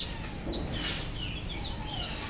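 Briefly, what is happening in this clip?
Chicks and ducklings peeping.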